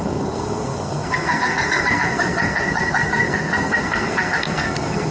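Pileated woodpecker calling: a quick run of about two dozen even, ringing notes, about seven a second, starting about a second in and lasting some three seconds.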